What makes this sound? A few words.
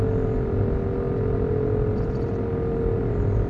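siren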